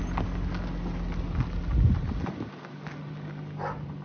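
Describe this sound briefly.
Nissan 180SX's engine running and revving up and down.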